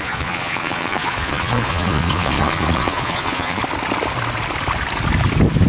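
Water running and trickling steadily, with a few light clicks, and a burst of low rumble near the end.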